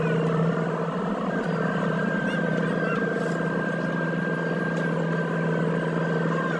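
Asphalt paver running steadily while laying asphalt: a constant engine drone with a thin high whine over it.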